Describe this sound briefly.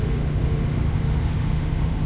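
Distant phosphate freight train pulling away behind its electric locomotive: a steady low rumbling hum.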